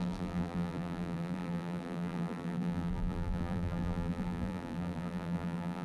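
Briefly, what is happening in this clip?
Wind blowing across the microphone: a steady rush.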